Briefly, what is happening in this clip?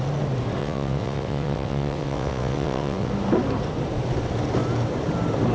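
Outboard motors on center-console boats running through rough inlet water, the engine note rising and falling, over the wash of waves and spray and wind rumbling on the microphone.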